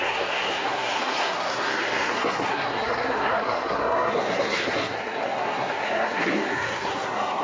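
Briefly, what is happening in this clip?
Snowmaking guns running on a ski slope: a loud, steady, jet-like rushing noise.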